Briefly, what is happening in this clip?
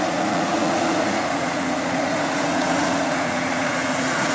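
Four-wheel-drive vehicle's engine revving hard in repeated surges as it climbs a steep muddy track.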